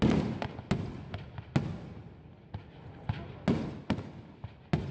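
Aerial firework shells bursting in a display: about six loud bangs at irregular intervals of roughly half a second to two seconds, with smaller reports between them, each bang trailing off in a low rumble.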